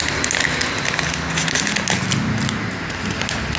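Scattered light clicks and crinkles from handling dried tea flowers and their crinkly plastic zip-lock pouches, over a low steady hum.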